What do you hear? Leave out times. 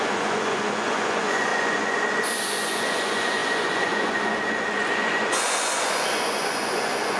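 A London Underground 1973 Stock train at a platform: steady loud running noise.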